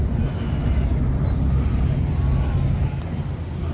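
Steady low rumble of harbourfront outdoor ambience, with faint distant voices of passers-by.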